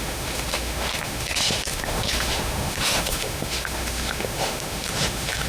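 Small poodle chewing a crunchy air-fried tofu treat: a scatter of short crisp crunches and mouth clicks, the loudest a little past two and a half seconds in.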